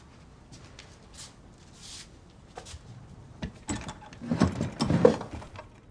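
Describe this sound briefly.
Small objects being handled on a dressing table.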